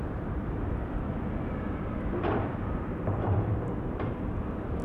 Berlin, Plänterwald, Spree - sunday soundscape
sunday afternoon industrial soundscape, sounds around the heating plant, from accross the river.
(tech note: SD702, audio technica BP4025)
Berlin, Germany, 15 January 2012